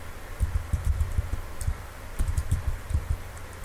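Typing on a computer keyboard: irregular runs of keystrokes with a short pause about halfway.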